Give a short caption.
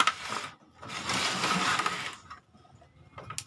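A CRT television set being handled and turned round on a workbench: scraping and knocking in short bursts.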